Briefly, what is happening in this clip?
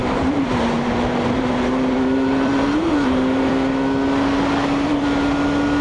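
Motorcycle engine heard from the bike's own camera, pulling hard.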